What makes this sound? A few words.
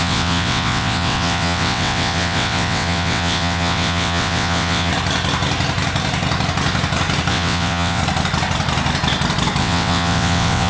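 motorcycle engine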